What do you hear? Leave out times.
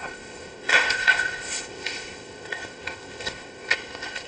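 Metal clicks and clinks from a clutch fork with its throwout bearing being pressed by hand onto its pivot in a Porsche Boxster 986 transmission bellhousing as it resists seating.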